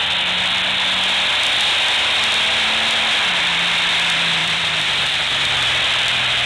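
Very loud pulling-tractor engine running flat out under load as it drags the weight sled down the track. Its note climbs a little, then sinks steadily over the second half as the engine is pulled down by the load.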